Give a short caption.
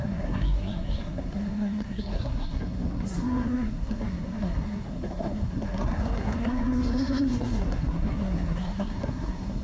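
E-bike riding on a dirt trail: steady wind and tyre rumble.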